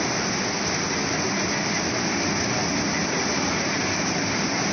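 Steady rushing of water pouring down a log flume's chutes and channels into the splash pool.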